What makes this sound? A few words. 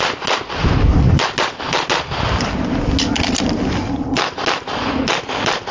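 pistol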